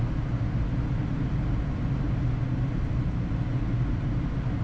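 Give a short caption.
Steady low rumble of flight-deck noise in a Boeing 787 Dreamliner on final approach, unchanging throughout.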